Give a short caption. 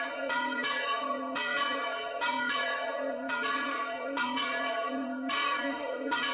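Church bells ringing in a tower.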